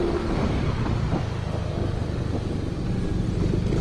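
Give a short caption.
Motorcycle engine running while being ridden, its pitch rising and falling again and again as the throttle opens and eases.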